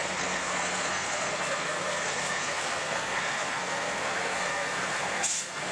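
Heavy truck engines idling nearby, a steady drone with a low hum, with two short hisses near the end.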